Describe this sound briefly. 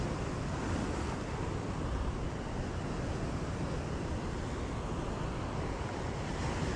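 Heavy surf washing and breaking over rocks, a steady rush of white water, with wind buffeting the microphone.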